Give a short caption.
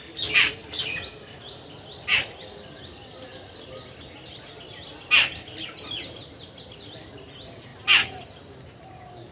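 Small birds chirping in the background over a steady high hiss.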